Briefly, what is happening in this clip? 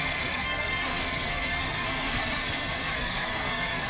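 Sawmill band saw running steadily as it rips a large red meranti log into planks.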